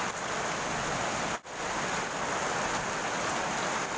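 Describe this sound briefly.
Heavy rain pouring steadily onto leaves and muddy ground, a dense, loud hiss.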